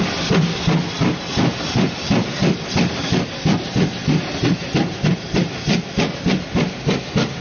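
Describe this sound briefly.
GWR 2-8-0 steam locomotive No. 3863 working hard as it pulls a train of coaches away, its exhaust chuffs quickening steadily as it gathers speed, with steam hissing from the open cylinder drain cocks.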